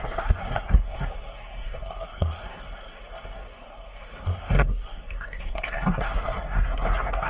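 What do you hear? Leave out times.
Underwater pool sound from a submerged camera: a gurgling, churning water noise as a swimmer kicks through the water, over a steady low hum.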